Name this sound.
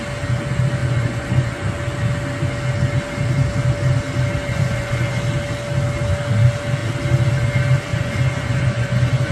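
milling machine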